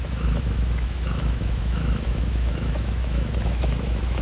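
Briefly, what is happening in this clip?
British shorthair mother cat purring loudly and steadily while her newborn kittens nurse against her belly.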